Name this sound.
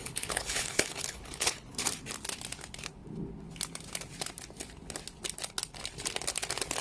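plastic bag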